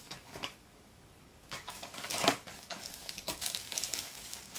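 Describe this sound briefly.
Rummaging by hand through a box of packaging: irregular crinkling rustles with small clicks and knocks.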